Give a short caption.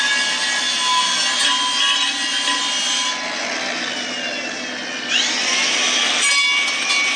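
Wire-feed (MIG) welding along the seam of a cut-and-narrowed steel wheel rim, a steady crackling hiss as the rim is turned on its jig.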